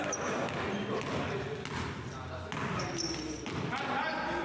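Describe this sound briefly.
Indoor basketball game: a basketball bouncing on a gym floor, with sharp short sneaker squeaks and players' voices calling out in an echoing hall.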